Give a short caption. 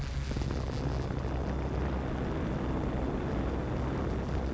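Yuneec Typhoon G quadcopter's motors and propellers running in flight: a steady rotor hum under a rushing noise.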